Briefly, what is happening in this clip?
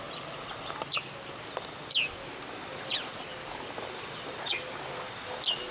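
Birds chirping.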